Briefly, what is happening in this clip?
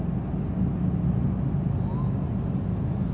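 Steady cabin noise of a small petrol car driving slowly on a wet road in the rain: a low engine rumble with tyre and rain hiss.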